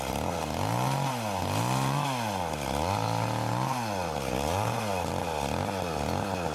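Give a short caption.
Two-stroke petrol chainsaw cutting through the trunk of a fir tree, its engine revving up and down again and again as the chain bites.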